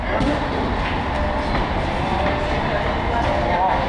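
One sharp strike landing on a Muay Thai pad about half a second in, over a steady low rumble of traffic on the overhead road.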